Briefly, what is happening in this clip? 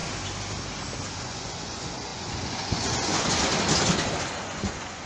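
City bus driving past close by.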